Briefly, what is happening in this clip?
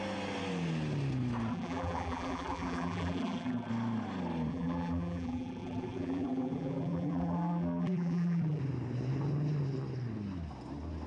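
Rally car engines revving hard, pitch climbing and dropping over and over as they change gear and brake for corners. The sound changes abruptly several times, as from one car to the next.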